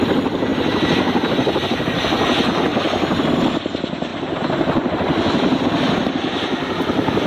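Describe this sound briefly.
Boeing Chinook HC6 tandem-rotor helicopter flying a close, low display pass, its two rotors giving a fast, continuous chopping beat.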